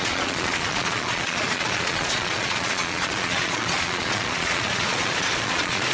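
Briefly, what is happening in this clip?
Rain and hail falling hard on stone paving: a dense steady hiss full of sharp ticks from hailstones striking.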